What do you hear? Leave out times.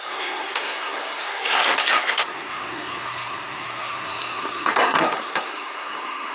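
Chef's knife chopping on an end-grain wooden cutting board: irregular sharp knocks of the blade on the wood.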